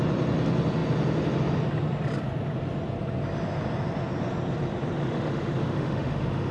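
Semi-truck diesel engine running steadily under way, heard from inside the cab as a low drone with road noise.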